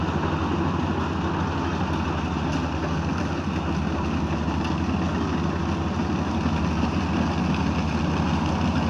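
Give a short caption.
Kubota DC-35 rice combine harvester running steadily as it cuts and threshes rice, its diesel engine and machinery making a continuous hum.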